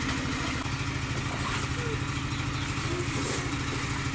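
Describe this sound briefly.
A small engine running steadily with an even, rapid pulse.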